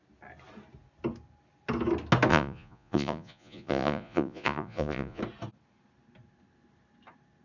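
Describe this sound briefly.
Wooden sauna panels being handled and slid into their slots.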